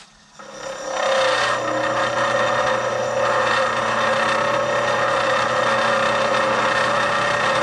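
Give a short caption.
Bench grinder running while a wheel-dressing stone is held against its fine grinding wheel.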